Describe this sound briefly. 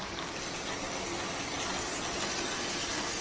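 16番-scale (1:80) brass model of the Ueda Kotsu ED25 electric locomotive running on track: a steady whir from its small motor and gearing, with faint clicks of the wheels on the rails.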